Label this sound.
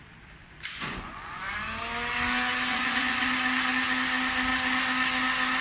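heat gun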